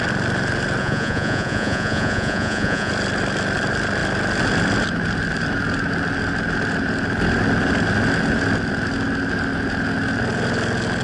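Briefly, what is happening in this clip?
Suzuki Intruder VL1500 V-twin engine running at steady cruising speed, with wind rushing over the microphone. The engine note shifts a few times.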